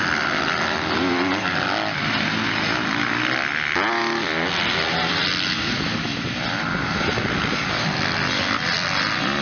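Motocross bike engines of the 250cc MX2 class running hard around the track, with a loud, steady buzz from several bikes. About three and a half seconds in, one engine revs up and down through the gears.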